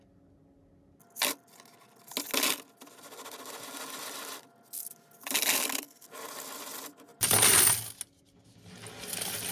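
Handfuls of quarters dropped into an open-ended cardboard Pringles can on a metal surface, clinking and rattling as they pile up inside. It comes in several separate bursts, starting about a second in, with the loudest burst about seven and a half seconds in.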